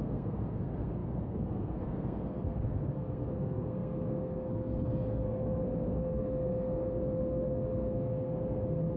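Steady low rumbling room noise picked up through the microphone, with a thin steady hum that comes in more clearly about halfway through.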